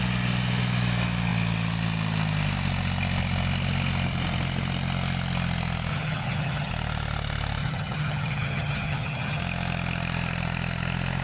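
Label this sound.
tractor engine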